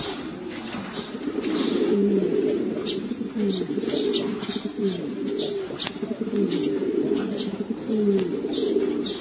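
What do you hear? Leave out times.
Many domestic pigeons cooing at once, a dense overlapping chorus of low coos that never lets up, with short sharp clicks scattered through it.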